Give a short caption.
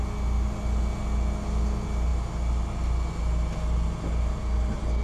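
A vehicle engine idling with a steady low pulsing hum.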